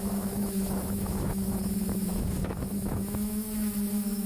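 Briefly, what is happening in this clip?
Electric motors and propellers of an FPV model aircraft, heard from its onboard camera.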